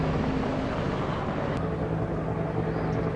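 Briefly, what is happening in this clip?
Bell UH-1J utility helicopter flying overhead: the rapid beat of its two-blade main rotor over a steady engine and gearbox drone.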